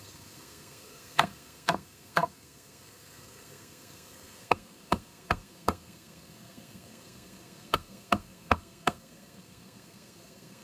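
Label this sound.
wood knocking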